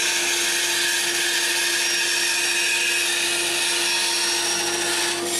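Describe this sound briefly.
Small hobby bandsaw with a 16-teeth-per-inch blade running and cutting 3 mm aluminium sheet: a steady hiss of the blade in the metal over a constant tone from the machine.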